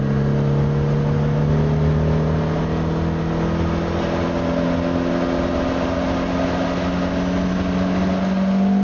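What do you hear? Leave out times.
Classic Alfa Romeo Bertone coupe's engine heard from inside the cabin, pulling hard around a racing circuit.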